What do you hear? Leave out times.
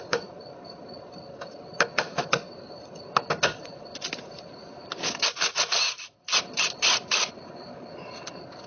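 Scattered metal clanks and clicks of hand tools as the output yoke is pried and worked out of a 1965 Corvair transaxle.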